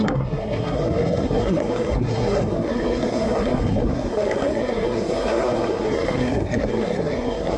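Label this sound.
skateboard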